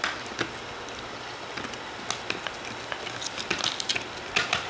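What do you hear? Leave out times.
Shiba Inu puppy gnawing a rawhide bone.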